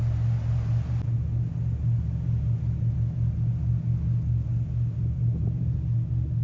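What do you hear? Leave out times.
Boat engine running steadily underway, a deep drone with water rushing past the hull.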